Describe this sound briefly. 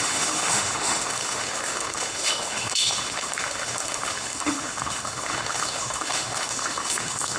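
Chicken and broth simmering in a pan: a steady bubbling with many small pops.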